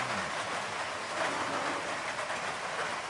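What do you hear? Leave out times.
Steady rain falling, a dense even patter and hiss.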